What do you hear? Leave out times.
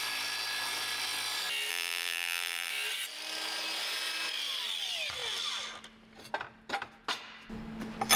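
Hand work with tools: scattered clicks and knocks of parts and tools.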